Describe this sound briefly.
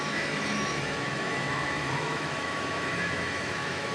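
CNC router spindle running with an end mill cutting a pocket in a plastic plate.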